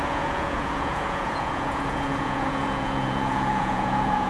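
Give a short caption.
Running sound inside a JR East E231 series 1000-subseries electric train.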